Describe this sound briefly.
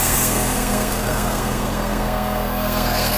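Autorickshaw engine running steadily at an even pitch, heard from inside the cabin, with road noise under it.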